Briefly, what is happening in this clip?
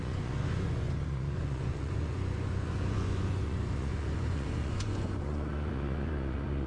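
ATV engine running steadily under way, with a constant low hum and no change in speed.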